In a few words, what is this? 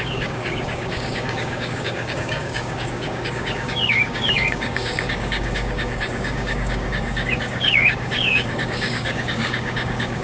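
bird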